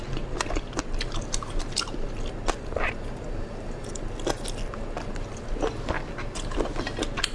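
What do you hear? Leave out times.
Close-miked chewing and biting of cooked octopus: steady wet mouth smacks with many small clicks.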